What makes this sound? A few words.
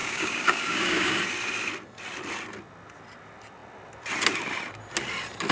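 RC car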